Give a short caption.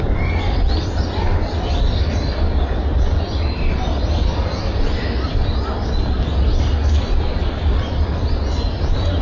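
Outdoor ambience of birds chirping and calling on and off, over a constant low rumble.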